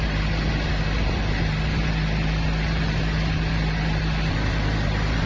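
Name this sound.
boat engine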